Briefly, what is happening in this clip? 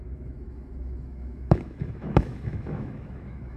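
Distant aerial firework shells bursting: about eight sharp booms at irregular intervals, some in quick pairs, over a steady low background rumble.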